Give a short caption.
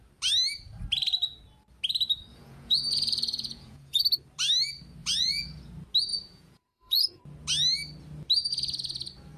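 Canary singing.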